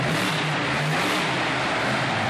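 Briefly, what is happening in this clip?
Monster truck engine revving hard and loud, its pitch rising and falling again and again.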